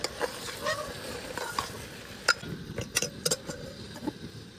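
A steel ladle stirring vegetables in an aluminium pressure-cooker pot, with a light sizzle of frying. The ladle scrapes and knocks against the metal, with a few sharp clinks between about two and a half and three and a half seconds in.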